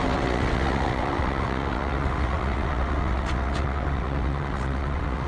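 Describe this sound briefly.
Coach bus diesel engine running with a steady low hum.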